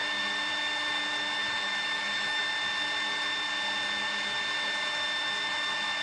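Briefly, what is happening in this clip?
Spindle of a mini CNC router with a rotary cylinder axis, running steadily with a high whine over a hiss while engraving wood.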